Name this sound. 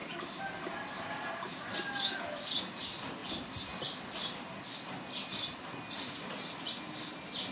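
chirping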